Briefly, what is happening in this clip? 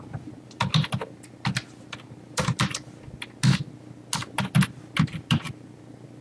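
Computer keyboard typing: irregular key presses as figures and a reference number are entered.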